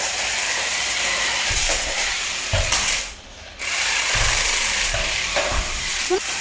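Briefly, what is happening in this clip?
Two toy remote-control stunt cars driving on a tiled floor: their small electric motors whir steadily and their wheels scrub on the tiles, cutting out briefly a few times when the cars stop.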